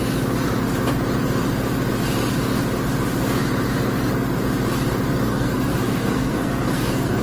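Steady low hum with an even hiss, unchanging throughout: background room noise with no distinct events.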